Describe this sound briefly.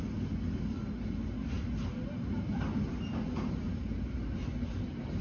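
Container freight train's loaded flat wagons rolling past on the rails: a loud, steady rumble of wheels on track with occasional clicks.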